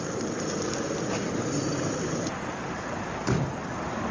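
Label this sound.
vehicle noise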